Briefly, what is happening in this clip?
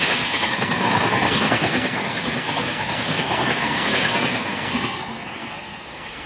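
Express train of LHB passenger coaches, hauled by a diesel locomotive, passing at speed close by: a loud rush of wheels on rails with a clickety-clack over the rail joints.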